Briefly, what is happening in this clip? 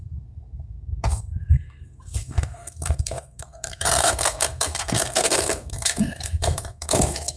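Handling noise from a car stereo head unit being picked up and turned around on a bench: scattered clicks and knocks of its metal chassis and plastic faceplate.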